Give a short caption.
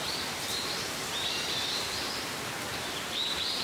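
Forest ambience: small birds giving short, high chirps again and again over a steady hiss.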